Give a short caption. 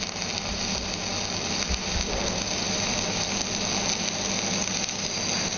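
MAG (metal active gas) welding arc running a bead along a steel box-section joint: a steady hiss with a low hum underneath.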